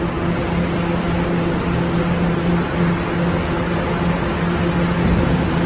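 An R211A subway train standing at the station platform gives off a steady low hum over a constant hiss of station noise.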